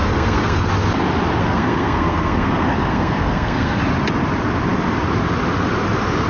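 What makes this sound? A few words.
river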